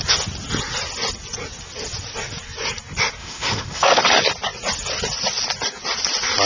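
American Staffordshire terriers hunting mice make a run of short, irregular noisy sounds, with one loud sharp burst about four seconds in.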